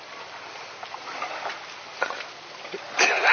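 Soft water splashing and lapping as dogs paddle in shallow sea water, with a few faint clicks. About three seconds in, a short loud cry with a wavering pitch.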